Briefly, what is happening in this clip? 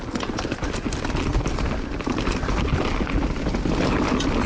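Mountain bike being ridden down a dirt trail: a continuous rumble of tyres and the bike rattling, with frequent knocks over bumps, and a couple of brief lulls.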